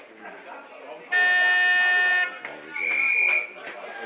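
Football ground siren sounding once for about a second, a loud steady buzzing horn tone, signalling the start of play. About a second later the umpire's whistle gives one short, high blast. Voices chatter throughout.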